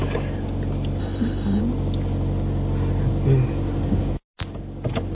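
Car engine idling, a steady low hum heard inside the cabin, with a faint short vocal sound from a toddler about one and a half seconds in. Near the end the sound drops out for a moment and a single sharp click follows.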